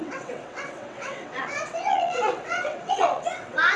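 Several children talking and calling out over one another at play.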